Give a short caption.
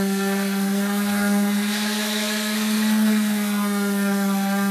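Electric orbital sander with coarse sandpaper running continuously against a painted wooden board, sanding back the dried paint layers. It makes a steady motor hum that wavers slightly in pitch.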